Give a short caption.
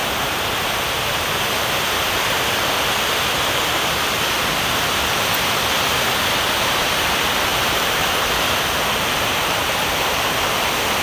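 Mountain river rapids rushing steadily over boulders, a loud, even roar of whitewater, the flow swelled by water released through an opened dam floodgate.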